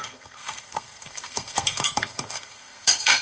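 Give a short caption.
A spatula scraping and knocking against a glass baking dish while a baked pie is cut and a piece lifted out, in irregular scrapes and clinks with short pauses.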